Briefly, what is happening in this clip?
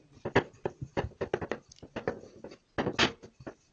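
Knocks and clatter of kitchen tools handled on a wooden tabletop: a wooden rolling pin set down and a metal hand-cranked pasta machine shifted into place.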